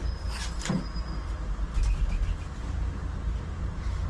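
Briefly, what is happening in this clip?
Scattered clicks and knocks of a wood-and-metal bird feeder arm being handled on its mount.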